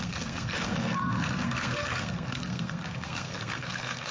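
Plastic Maggi instant-noodle packet crinkling as it is cut open and handled, a dense crackle over a steady low hum.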